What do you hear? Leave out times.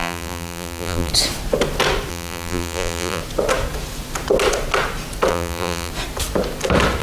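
Props being handled on a theatre stage.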